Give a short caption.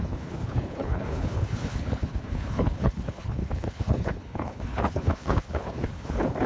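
Wind buffeting the microphone in irregular gusts on an open rigid inflatable boat under way, over the rush of sea water.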